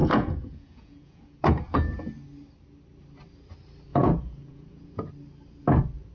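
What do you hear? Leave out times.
Pine 1x2 boards knocking and clattering as they are handled and set down: a string of sharp wooden knocks, the first ones in quick pairs.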